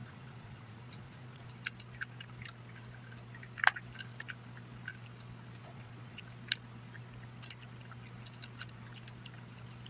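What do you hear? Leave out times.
A gray tabby cat eating dry kibble from a bowl.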